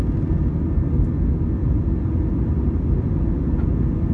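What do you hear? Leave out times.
Airliner's wing-mounted turbofan engine at takeoff thrust, heard from inside the cabin: a loud, steady roar with a steady high whine over it as the plane rolls, lifts off and climbs.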